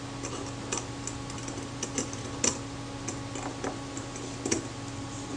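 Scattered small metallic clicks of steel tweezers and a tiny retard gear train being nudged against the metal parts of a camera leaf shutter, the loudest about two and a half seconds in, over a faint steady hum.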